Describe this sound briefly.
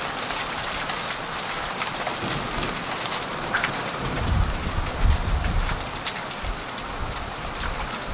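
Hailstorm.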